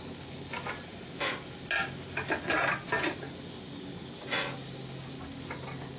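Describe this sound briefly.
Metal pressure-canner lid being worked off the pot.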